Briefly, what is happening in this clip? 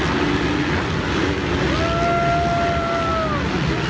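Many motocross bikes' engines running and revving at once, dense and wavering in pitch.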